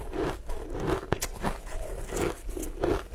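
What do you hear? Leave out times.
Crunching and chewing of sugar-crusted frozen ice chunks: a dense run of crackling crunches throughout.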